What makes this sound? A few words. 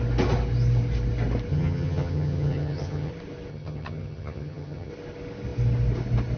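television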